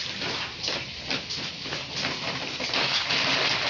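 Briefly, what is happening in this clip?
Great Pyrenees mother and puppies moving about on straw bedding.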